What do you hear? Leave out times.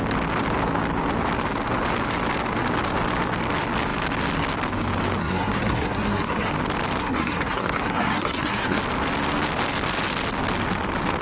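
Wind rushing over the microphone of a moving Yamaha TMAX 530 maxi-scooter, with its parallel-twin engine and newly fitted aftermarket exhaust barely heard underneath, the engine's pitch rising and falling with speed.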